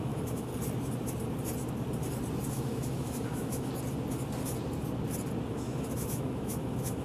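Pens scratching on paper cards as two people write, a quick, irregular run of short strokes over a steady low hum.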